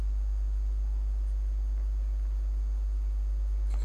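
Steady low electrical mains hum with its overtones, the recording's background hum, with a faint click near the end.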